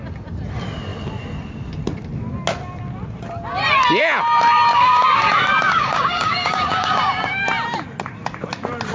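The ping of a softball bat hitting the ball about two seconds in, with a brief ring after it. About a second later, spectators break into loud yelling and cheering for several seconds as the ball is put in play and runners score.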